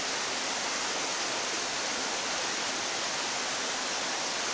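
Steady rushing noise of water running through an underground cave stream.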